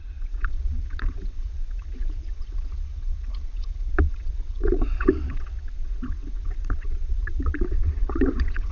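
Lake water lapping and splashing around a camera held at the surface, with irregular small splashes and knocks over a steady low rumble. A louder splash comes near the end.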